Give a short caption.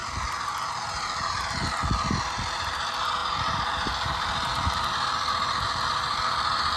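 HO scale EMD NW2 model diesel switcher running past, its sound decoder playing a steady diesel engine sound over the motor and gear whir and wheel noise on the rails.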